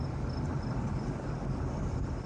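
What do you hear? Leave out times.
Car road noise heard from inside the cabin.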